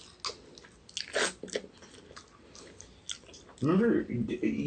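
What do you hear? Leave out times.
Eating shellfish from a seafood boil: shells cracked and picked apart by hand, with chewing. A scatter of sharp cracks and clicks.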